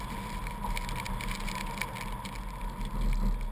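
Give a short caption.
Jeep Wrangler engine running and its tyres churning through deep snow on a blizzard-covered road, with a steady thin whine throughout.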